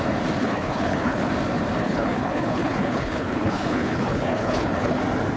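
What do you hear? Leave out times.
Hurricane wind and rain buffeting a car, a steady rushing noise with a low, even hum from the car underneath.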